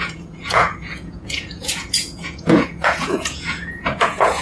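Metal spoons clinking and scraping against a large glass bowl as cereal is scooped out, in irregular short clicks.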